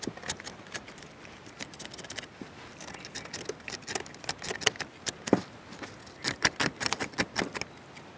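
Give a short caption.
Knife scraping the scales off pearl spot fish (karimeen): quick rasping strokes and small clicks in irregular runs.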